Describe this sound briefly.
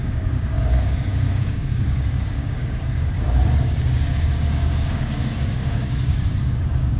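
Outboard motor of a Quicksilver 555 motorboat running steadily at low harbour speed, a constant low drone.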